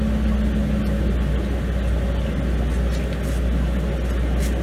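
Steady low machine hum, with a higher hum note that fades out about a second in.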